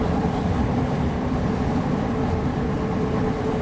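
Class 465 Networker electric multiple unit running at speed, heard from inside the carriage: a steady rumble of wheels on the track with a steady hum running through it.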